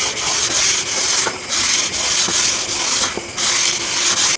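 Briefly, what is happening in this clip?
Sandpaper rubbed back and forth along a wooden billiard cue shaft to smooth it: a dry hiss in repeated long strokes with short pauses between them.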